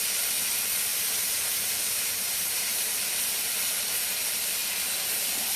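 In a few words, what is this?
steam whistle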